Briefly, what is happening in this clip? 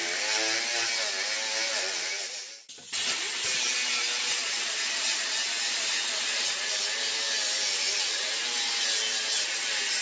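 Pneumatic angle grinder with a 36-grit sanding disc grinding sheet steel, cleaning off old spot-weld remains. Its whine wavers in pitch as the load on the disc changes.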